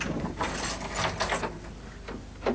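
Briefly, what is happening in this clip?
Wardrobe doors and their contents being handled: a run of clicks and rattles.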